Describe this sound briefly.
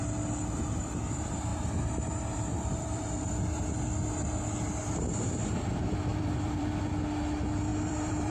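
Komatsu PC270 excavator's diesel engine running steadily under load while lifting and swinging a GRP pipe section.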